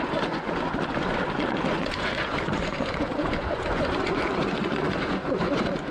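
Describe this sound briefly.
Sur Ron X electric dirt bike rolling slowly down a rocky trail: tyres crunching over loose rock and gravel, with a steady run of small knocks and clatter from the bike.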